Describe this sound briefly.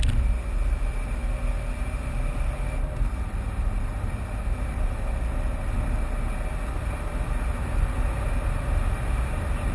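Ford Fiesta's 1.6 TDCi four-cylinder turbodiesel and road noise heard inside the cabin while driven hard, with a heavy low rumble and the engine note slowly rising and falling through the gears.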